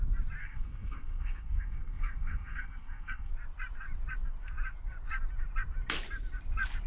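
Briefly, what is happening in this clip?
A flock of geese honking continuously.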